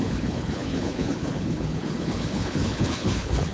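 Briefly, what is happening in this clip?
Union Pacific freight cars rolling past at speed: a continuous rumble with wheels clicking over the rail joints.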